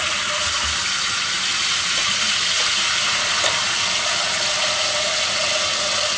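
Kitchen tap running steadily, its stream splashing into a saucepan of water in a stainless steel sink.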